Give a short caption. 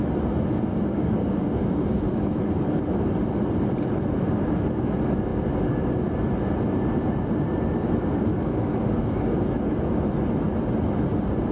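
Steady engine and airflow noise of an Airbus A321neo on final approach, heard from inside the cabin over the wing: a constant low drone that does not change.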